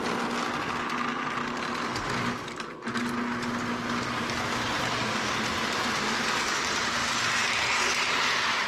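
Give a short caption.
Lionel toy train running on its track: a steady rolling noise from the electric motor and wheels on the rails, with a faint hum.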